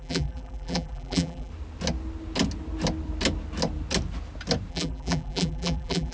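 A long run of sharp clicks at the Toyota Previa's ignition as the key is turned to start. The clicks are sparse at first and quicken to about four a second midway, and the starter never cranks: the faulty alarm box has cut the starter circuit.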